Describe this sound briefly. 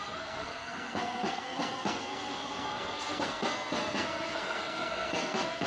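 A New York City subway train accelerating, its motor whine rising in pitch as the clickety-clack of wheels over rail joints quickens.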